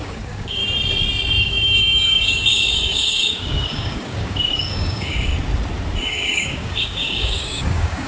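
Vehicle horns blaring over a low traffic rumble: one long high-pitched honk lasting about three seconds, then several short honks near the end.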